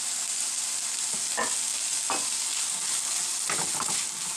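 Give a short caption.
Diced onion, carrot, jalapeño and bologna sizzling in a nonstick frying pan with a steady high hiss, while a silicone spatula stirs and scrapes across the pan in irregular strokes.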